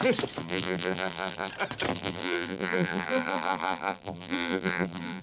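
A man laughing heartily: a long, rapid run of ha-ha bursts that dies away near the end.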